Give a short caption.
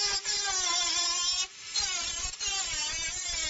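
Cordless angle grinder cutting through spot welds on a steel car fender.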